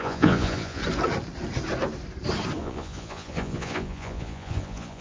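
Footsteps rustling and crunching irregularly through dry fallen leaves and undergrowth on a forest trail.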